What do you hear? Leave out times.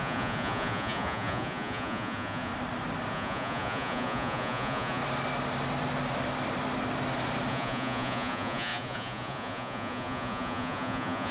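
Liebherr R992 hydraulic excavator's diesel engine running steadily under load as its bucket digs through broken rock.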